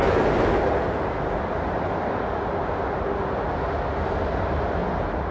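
Dense, rumbling wall of noise in an acousmatic (electroacoustic) composition, loudest at first and fading out near the end.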